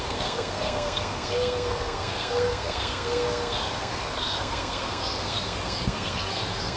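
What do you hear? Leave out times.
Birds calling outdoors.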